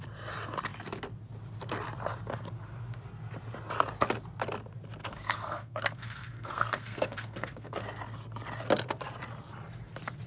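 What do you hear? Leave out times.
Plastic drawers of a small-parts organiser sliding in and out, with the glass eyes inside clicking and rattling against the plastic: many scattered clicks and short scrapes over a low steady hum.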